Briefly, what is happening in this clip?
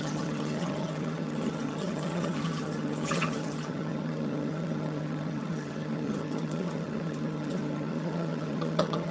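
Fuel oil from an oil-burner filter canister being poured through a plastic funnel into a plastic bottle, with a few light knocks, over a steady machine hum.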